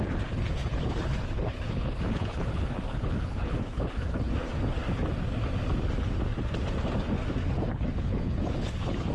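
Wind rushing over an action camera's microphone while riding a mountain bike on a trail, with a few short knocks and rattles from the bike.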